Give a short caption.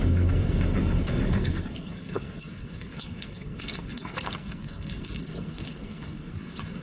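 A squirrel gnawing and cracking a nut shell.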